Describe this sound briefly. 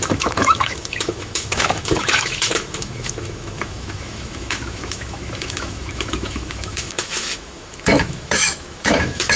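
Cleaver chopping garlic on a wooden chopping board.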